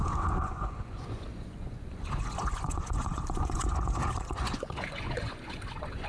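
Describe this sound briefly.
Creek water splashing and sloshing around a landing net held in the stream while a brown trout is unhooked by hand in the net, with irregular knocks and rustles of handling.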